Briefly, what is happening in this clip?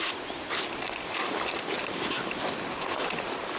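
Rustling and swishing of tall grass as people and a dog walk through it, with many irregular crackles and clicks.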